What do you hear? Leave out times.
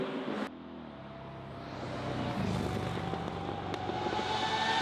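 Lamborghini Aventador Ultimae's V12 with a Valvetronic Designs F1 race exhaust accelerating hard, the exhaust note climbing in pitch through each gear and dropping sharply at each upshift, several times over.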